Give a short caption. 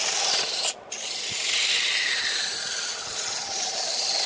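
A gouge cuts a spinning wood blank on a lathe: a continuous rough scraping hiss as thick shavings peel off. It is broken by many brief gaps as the tool lifts off, with a whistling tone that slides downward now and then as the cut moves along.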